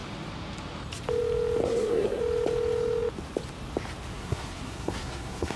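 A telephone dial tone, one steady tone, sounds for about two seconds starting a second in. A series of short clicks runs through and after it, like the handset's keys being pressed.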